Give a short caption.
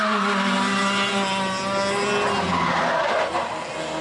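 Racing go-kart engines running hard as karts lap the track, their pitch falling and rising again and again, with more than one kart heard at once.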